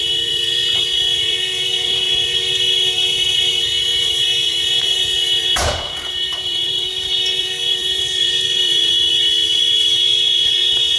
Soundscapes > Urban
Car fire burning tires explosion horn
Sound of a car on fire at night : intense crackling flames, tires bursting one by one, and a continuous car horn that stops due to heat. Recorded from my apartment, at the window, with a smartphone microphone (Samsung Galaxy S22), across the street (I called the firemen immediately, just to be safe). Note : Audio comes from a video sped up x2, resulting in faster and slightly higher-pitched sounds.